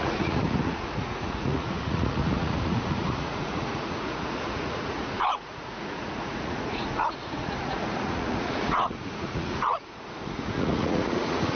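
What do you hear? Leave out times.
A French Bulldog's play barks: about eight short single barks, spaced irregularly, over the steady wash of ocean surf and wind on the microphone.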